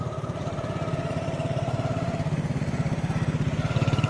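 Small motorcycle engine running with a steady, fast pulse, growing louder near the end. A thin, steady higher tone sits over it.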